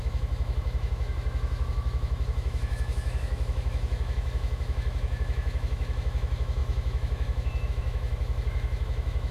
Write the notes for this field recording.
Idling semi truck in the parking lot of Double Play Pizza with holiday bells ringing. Recorded with a Tascam DR-40 Linear PCM Recorder.